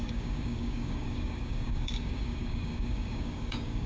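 Metal kitchen tongs clicking three times, a couple of seconds apart, as they pick up and set down onion rings, over a steady low fan hum.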